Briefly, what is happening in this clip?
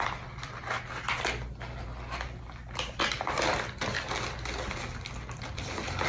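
Small kraft cardboard box being opened by hand: faint, irregular scrapes, taps and crinkles as the flaps are worked loose.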